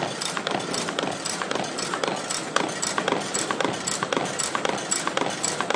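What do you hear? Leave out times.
Galaxo PRO780LB crash-lock box folder-gluer running.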